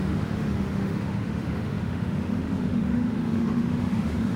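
Steady engine-like drone with road-traffic noise; its low tone creeps slightly higher in pitch.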